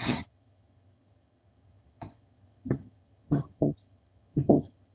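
A person's soft sigh about half a second in, then several short, faint vocal sounds, like hesitant half-spoken syllables, before reading aloud starts.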